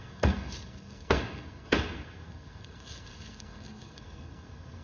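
Dry fallen leaves and grass crunching three times in quick succession, each crunch sharp and dying away fast, then a faint rustle.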